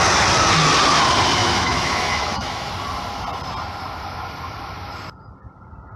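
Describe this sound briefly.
Amtrak Acela high-speed trainset passing close at speed: a loud rush of wheel and air noise that fades as the train pulls away.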